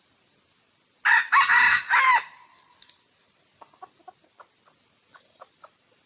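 Red junglefowl rooster crowing once, a short call of several notes lasting just over a second. A few faint short clucking notes follow.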